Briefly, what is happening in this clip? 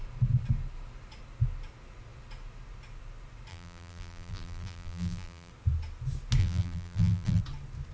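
Computer keyboard typing.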